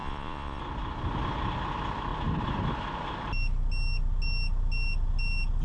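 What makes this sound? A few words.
air pump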